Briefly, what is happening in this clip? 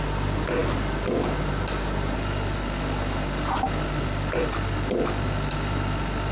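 Steady low hum with scattered light clicks and taps of hand work.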